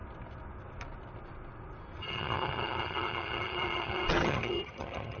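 Car horn sounding steadily over the road and engine noise inside a moving car, starting about two seconds in; a loud crash of a collision hits about four seconds in, and the horn stops shortly after.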